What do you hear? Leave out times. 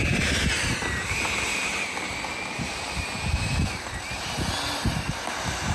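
Twin electric ducted fans of a Freewing B-2 Spirit RC model jet whining as it taxis on the ground.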